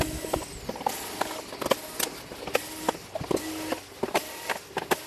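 Electric screwdriver whirring in several short bursts as it backs out the screws of a TV's plastic back cover. Many clicks and clatters of the driver, screws and plastic panel come in between.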